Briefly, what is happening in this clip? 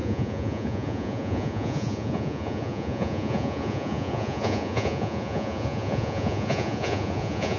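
Class 156 diesel multiple unit running steadily past.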